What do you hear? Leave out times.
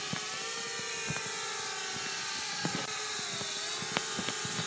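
Flitt foldable selfie quadcopter's motors and propellers whining as it hovers and flies.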